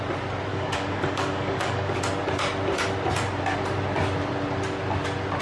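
Putty knife scraping wood filler across a plywood speaker cabinet: short, quick strokes, about two a second, over a steady low hum.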